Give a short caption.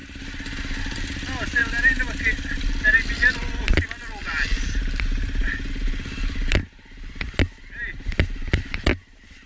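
Enduro dirt bike engine running on a rough snowy trail, with many sharp knocks and rattles from the bike jolting over rocks.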